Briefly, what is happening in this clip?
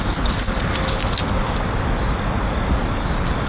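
Light metallic clicking and rattling of a bladed fishing lure's blade and hooks as weeds are stripped off it by hand.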